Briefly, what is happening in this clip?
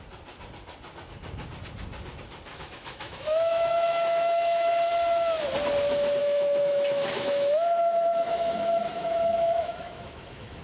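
ČSD class 423.0 steam tank locomotive pulling away, its exhaust chuffing in regular beats.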